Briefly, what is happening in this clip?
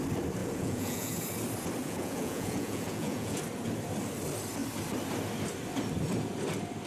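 An Ohmi Railway electric train pulling into the station alongside.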